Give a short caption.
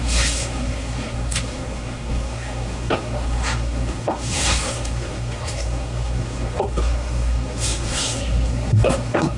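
Kitchen knife cutting open sea squirts on a wooden cutting board.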